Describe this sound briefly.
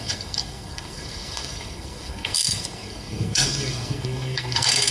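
Ratchet wrench clicking as a bolt at the engine's crankshaft pulley end is turned.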